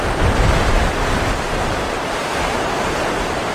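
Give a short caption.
Ocean surf: waves breaking and washing onto the beach in a continuous roar of noise.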